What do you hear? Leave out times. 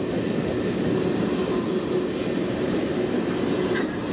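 Freight train's tank cars and hopper cars rolling past close by: a loud, steady rumble of steel wheels on the rails.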